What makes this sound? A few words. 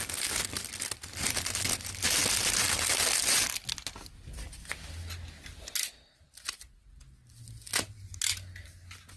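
plastic bag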